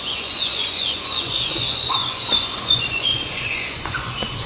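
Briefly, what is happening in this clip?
A flock of small birds chirping and chattering together, with many short, quick calls overlapping in busy bursts separated by brief lulls.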